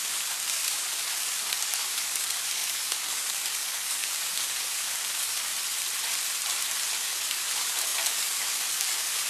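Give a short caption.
Steady rainfall: a dense, even hiss of drops pattering on surfaces, with many small drop ticks and no change in strength.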